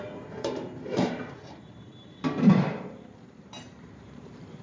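Metal lid being handled on a large metal cooking pot: a few clanks with short metallic ringing, the loudest about two and a half seconds in, and a light click near the end.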